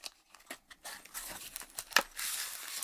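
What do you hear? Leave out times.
Small accessory package being opened by hand: a couple of sharp clicks.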